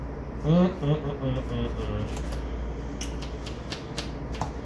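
Trading cards being handled and set down on a cloth playmat: light scattered clicks and taps, mostly in the second half. A short wordless voice sound from a player about a second in is the loudest thing.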